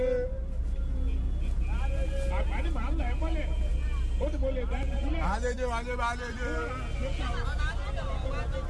Yaba Lagos - Lagos by Bus(Obalende) with Fuji soundtrack (LagosSoundscape)